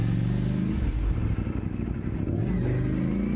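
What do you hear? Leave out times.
KTM adventure motorcycle engine running while riding in slow traffic, its pitch rising and falling as the throttle is opened and eased off.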